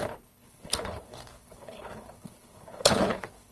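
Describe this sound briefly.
Two Metal Fight Beyblades spinning against each other in a plastic stadium.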